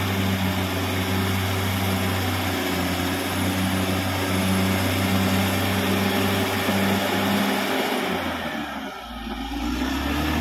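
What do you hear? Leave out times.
Caterpillar D6R XL bulldozer's diesel engine running hard and steadily.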